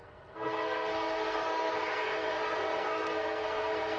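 Diesel freight locomotive's air horn blowing one long, steady multi-note chord, starting about half a second in, as the train sounds for a grade crossing.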